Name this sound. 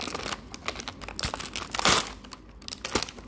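plastic packet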